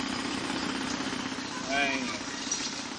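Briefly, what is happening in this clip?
City street ambience from a film soundtrack.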